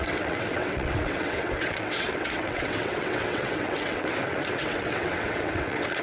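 Scissors cutting a sheet of A4 paper: a run of irregular, crisp snips with paper rustling, about one every half second, over a steady background hiss.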